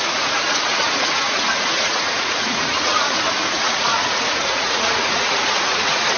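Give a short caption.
Steady rain falling on floodwater, an even hiss with no let-up.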